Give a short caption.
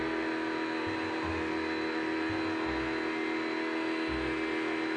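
Kawasaki ACK 302 electric pressure washer running steadily, its motor and pump giving a constant whine over the hiss of the water jet spraying onto a car.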